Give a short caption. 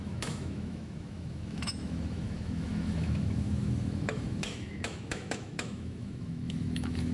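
A hammer striking a steel drift rod held against the gear shaft in the open final-drive gear case of a Yamaha X-Ride scooter.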